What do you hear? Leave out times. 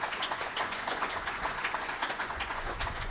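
Audience applauding.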